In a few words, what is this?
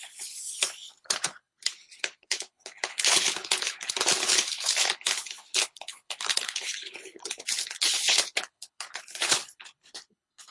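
plastic wrap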